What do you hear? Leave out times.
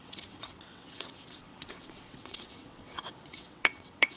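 Stone pestle crushing and grinding red curly chilies in a stone mortar (ulekan on cobek): irregular scraping and knocking of stone on stone as the chilies break up.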